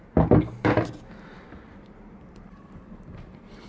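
Two short metallic knocks about half a second apart, a small metal pot clinking as the pouring of melted candle wax into a tin-can cardboard-and-wax stove finishes. After them there is only faint room noise.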